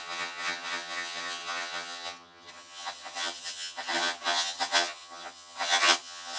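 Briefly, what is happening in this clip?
Hand tools working on a tiller's painted sheet-metal engine cover: a pointed metal tool scraping and picking at dirt, with clicks and knocks of metal on the wooden bench.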